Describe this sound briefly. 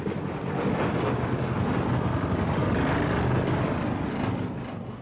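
A vehicle engine running with a fast, even pulse, growing steadily louder as it comes closer.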